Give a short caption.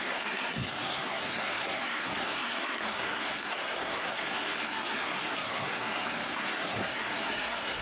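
A small mountain creek rippling over a shallow riffle: a steady rush of running water.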